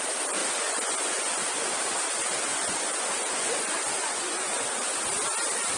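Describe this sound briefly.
Shallow river rushing over stones and rocks: a steady, even hiss of flowing water, with faint distant voices now and then.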